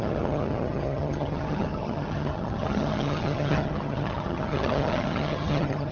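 Wind on the microphone and ocean water washing around a small fishing boat, a steady rushing noise, with a short knock near the end.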